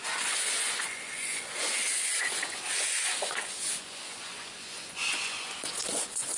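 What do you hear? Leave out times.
Paper wing feathers of painted recycled paper rustling and crinkling as the wings are lifted and handled, in uneven scratchy bursts with a few clicks.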